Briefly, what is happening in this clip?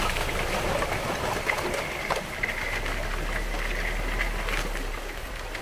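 Rosomakha ATV engine running as the quad ploughs through a puddle skinned with thin ice, its tyres cracking the ice and churning up water with a steady splashing and crunching over a low engine hum.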